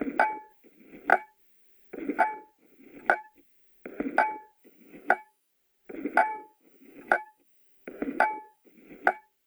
Sarajevo, Old town, Clockwork tower - Heartbeats of Sarajevo
Just being inside the clockwork tower in order to record the sound of the clockwork mechanism was a big honor for me. I recorded the sound with my TASCAM DR 1 and I used contact microphone.